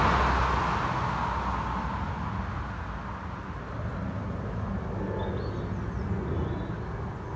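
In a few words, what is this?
car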